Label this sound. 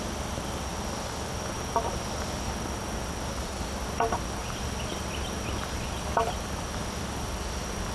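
walking stick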